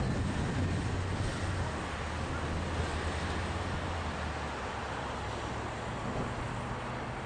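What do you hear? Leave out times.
Dash 8 turboprop airliner on approach: a steady, low propeller drone under wind and traffic noise.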